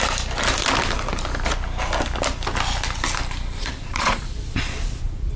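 Plastic snack bag of popcorn crinkling as it is handled and reached into: a run of irregular crackles that dies down about four seconds in.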